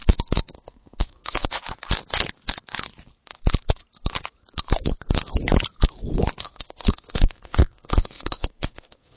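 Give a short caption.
Teeth nibbling and biting on a small plastic pick held at the lips, very close to the microphone: dense, irregular crunchy clicks and crackles with a few short pauses.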